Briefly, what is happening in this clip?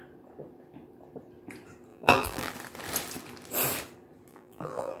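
Close-up eating and handling noise from boiled crawfish and their wrapping.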